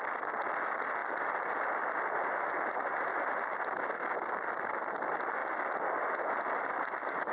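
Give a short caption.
Small sightseeing boat under way on a river: its motor, the rushing water and the wind blend into one steady, even noise.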